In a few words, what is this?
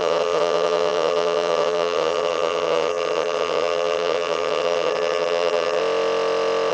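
air compressor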